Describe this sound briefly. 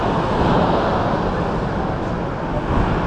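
Steady wash of sea surf on a sandy beach.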